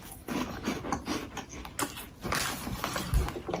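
A crunchy cheese curl being chewed, heard as a run of faint, irregular crunches. There is a soft low thump shortly before the end, and a cough begins right at the end.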